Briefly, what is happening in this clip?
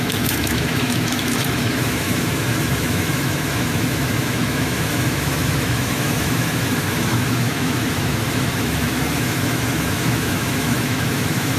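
Oil sizzling as food deep-fries in a small enamel saucepan.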